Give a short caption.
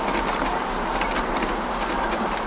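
A steady mechanical hum.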